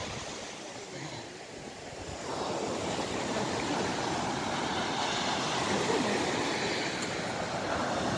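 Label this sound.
ocean waves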